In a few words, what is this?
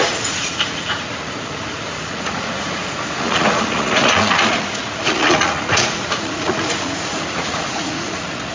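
excavator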